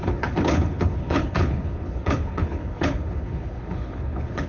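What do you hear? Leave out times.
A spatula knocking and scraping against a stainless steel pan as ground beef is stirred, making irregular clicks, with a few louder knocks.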